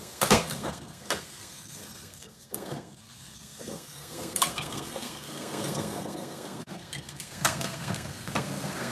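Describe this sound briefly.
Small electric motors in LEGO combat robots whirring steadily as the robots push and ram each other on a plywood arena floor.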